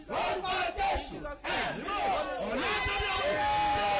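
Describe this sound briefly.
A large congregation crying out together, many voices shouting at once with hands raised in prayer.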